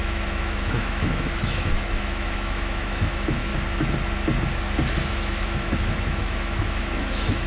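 Steady low hum and hiss of the room and microphone, with faint scattered knocks and one louder knock about one and a half seconds in.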